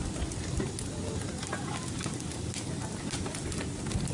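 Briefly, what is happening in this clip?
Scattered sharp clicks and small knocks of a metal rotisserie spit being worked through a whole red sea bream on a wooden cutting board, over a low steady rumble.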